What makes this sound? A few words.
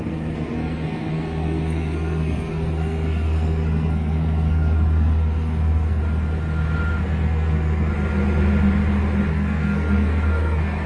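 ambient rumble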